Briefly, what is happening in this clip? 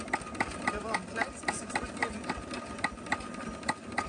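Cunewalder single-cylinder hopper-cooled diesel engine idling very slowly, set to about 350–400 rpm.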